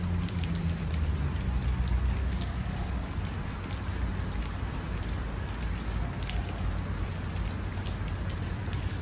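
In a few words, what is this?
rain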